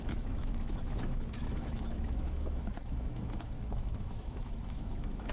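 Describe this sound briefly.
Suzuki Jimny Sierra driving slowly on a gravel forest road: its engine runs with shifting pitch while the tyres crackle over loose stones and dirt. A high chirping repeats in short groups throughout.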